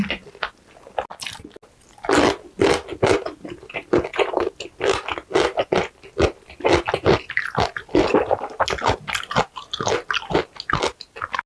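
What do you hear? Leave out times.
Chewing and biting of stir-fried Korean blood sausage (sundae).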